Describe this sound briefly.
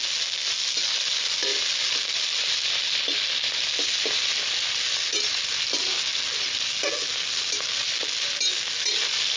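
Sliced onion and green chilli sizzling in hot oil in an iron kadai, stirred with a metal spatula that scrapes and taps against the pan in repeated sharp clicks over the steady frying hiss.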